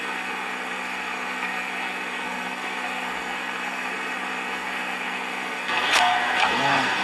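Boat engine idling steadily, an even low hum with several fixed tones. About five and a half seconds in it stops abruptly, and a sharp click follows.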